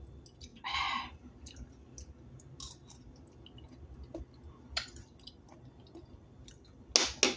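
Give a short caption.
Close-up eating sounds: chewing and wet mouth sounds of soft tofu in soy sauce, with a metal spoon clicking against a ceramic plate several times.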